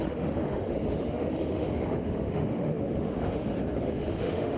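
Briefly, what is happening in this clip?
Off-road inline skate wheels rolling fast down a dirt track.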